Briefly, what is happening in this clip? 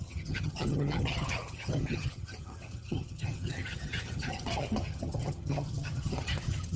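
Schipperkes panting and scuffling as they tug at a rope toy, with short clicks like claws on stone tiles.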